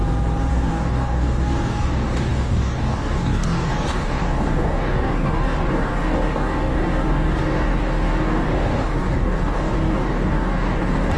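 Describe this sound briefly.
Class A motorhome cruising at freeway speed, heard from inside the cab.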